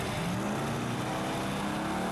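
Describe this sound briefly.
Improved-stock pulling pickup truck's engine running at high revs under full load as it drags a weight sled down the track.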